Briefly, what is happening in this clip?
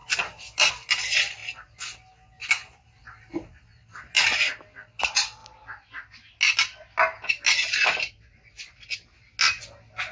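Metal ladle scraping and knocking against a steel wok as fried egg is scooped out, in irregular sharp scrapes and clanks.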